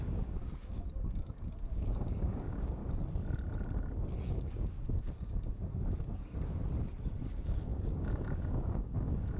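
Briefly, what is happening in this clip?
Wind buffeting an action camera's microphone on a fishing boat at sea, with scattered soft handling knocks.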